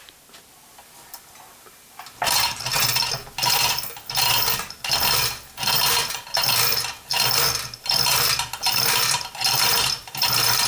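Manual chain hoist lowering a heavy cast-iron milling-machine knee: the hand chain is pulled in steady strokes, and the hoist's chain and ratcheting gear rattle about twice a second, starting about two seconds in.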